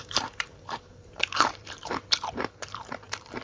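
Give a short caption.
Close-miked chewing of Maggi instant noodles, interspersed with crisp crunching bites of raw green chilli: a dense run of wet mouth clicks and bites.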